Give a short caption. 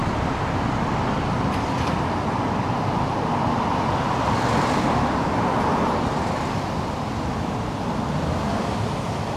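Steady road noise of a car driving through city traffic: engine and tyre rumble.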